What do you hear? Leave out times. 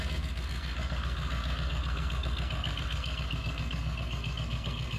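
MT-LB tracked armoured carrier's 240 hp V8 diesel engine running as it drives through deep mud, with its tracks turning.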